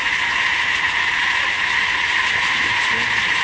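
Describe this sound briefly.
Steady, unbroken drone of an insect chorus in the forest, holding the same high pitch bands throughout.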